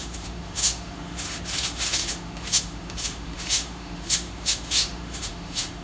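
Plastic measuring spoon scraping barbecue sauce across a crisp pre-baked pizza crust, a short rasping stroke roughly every half second.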